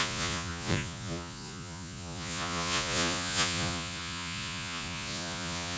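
Paper lining a cage floor rustling and crackling as reticulated pythons shift their coils over it, with a few sharp clicks.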